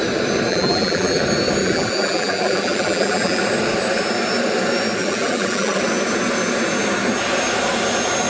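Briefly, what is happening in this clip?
RC model jet's microturbine whining as it spools up.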